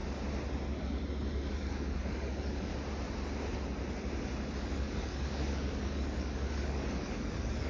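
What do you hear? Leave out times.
The Viola Desmond passenger ferry under way: a steady, loud, deep rumble with the rush of its churning wake, and wind on the microphone.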